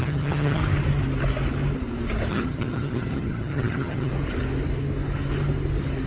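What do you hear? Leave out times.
Jet ski engine running at speed out on the water, its pitch rising and falling several times as the rider works the throttle, over wind on the microphone and lapping water.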